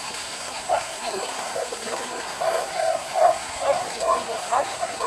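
Pack of hunting dogs barking and yelping, many short barks in quick, irregular succession, as the dogs work a wild boar in the brush.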